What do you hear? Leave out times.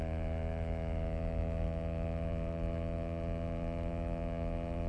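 Zontes U125 scooter's engine running through an aftermarket BlackWidow exhaust while riding.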